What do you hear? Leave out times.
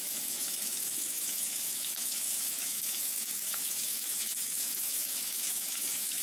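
Boiled potato pieces sizzling steadily in hot oil in a kadhai.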